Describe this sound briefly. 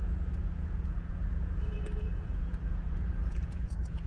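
Cats crunching dry kibble off paving stones.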